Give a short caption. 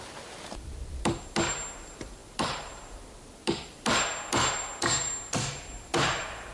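Freshly split wooden boards knocking and clattering against each other, with scraping, as they are picked up and laid onto a wooden frame.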